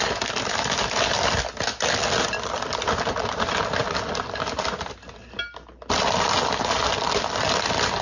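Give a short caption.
Plastic bag of baby spinach crinkling and rustling as it is handled, shaken and the leaves pulled out of it.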